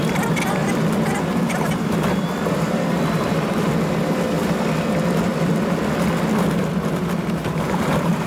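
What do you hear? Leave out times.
Toyota Land Cruiser driving on a rough gravel track, heard as a steady engine drone with tyre rumble and scattered knocks and rattles over the bumps.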